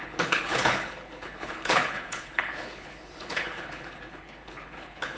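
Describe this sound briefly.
Stiga Play Off rod table hockey game in play: the steel rods slide and spin, and the plastic players clack against the puck and the table in irregular clattering bursts.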